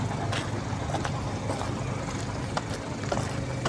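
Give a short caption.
Construction-site noise: a diesel engine running steadily with a low hum, with scattered light clicks and knocks.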